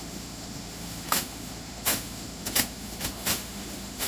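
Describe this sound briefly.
Steady high-pitched insect chorus.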